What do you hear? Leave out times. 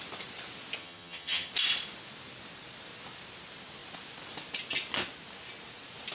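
Pistol being handled: small metallic clicks and rattles.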